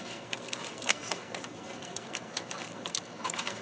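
Aluminium foil crinkling and crackling as hands pull open a foil cooking packet: a continuous run of small irregular crackles, one louder about a second in.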